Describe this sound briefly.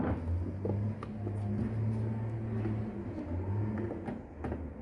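Plastic clips and cover of a tumble dryer's condensate pump housing clicking and knocking as they are pressed and pried loose with a screwdriver, a handful of sharp clicks at irregular intervals, over a steady low hum.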